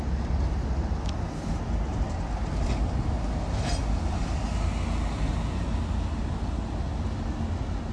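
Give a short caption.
Steady low rumble of road and engine noise heard inside a car's cabin while driving on a freeway.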